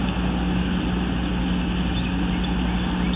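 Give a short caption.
Steady low hum with an even hiss behind it, the same from start to end, with no clear eagle calls.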